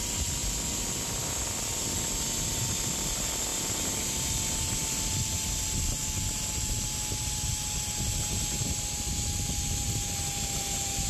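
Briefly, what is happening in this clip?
Zipline trolley pulleys whirring along a steel cable.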